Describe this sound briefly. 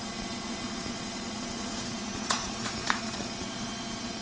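Steady low electrical hum with a faint whine above it, broken by a few faint isolated clicks.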